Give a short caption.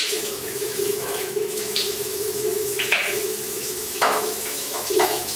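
Shower running: water spraying steadily and splattering on a person and the stall, with a steady hum underneath and brief louder splashes now and then.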